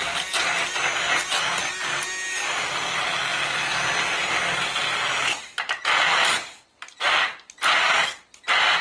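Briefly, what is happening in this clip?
KitchenAid Pro Line cordless hand blender running at speed 4, its two-prong blade chopping a thick, chunky mixture.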